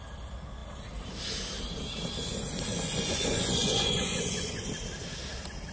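ZD Pirates 3 RC monster truck driving across grass, its motor and tyres with a hissing whine that grows louder as it nears, loudest about three and a half seconds in, then fades as it moves away.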